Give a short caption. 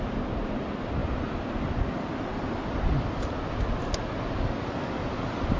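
Steady rushing of a fast river, with wind gusting on the microphone.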